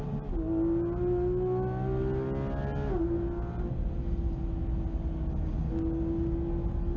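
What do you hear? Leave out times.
2016 Porsche 911 GT3 RS's naturally aspirated 4.0-litre flat-six at full racing pace, heard from inside the cabin over road and wind rumble.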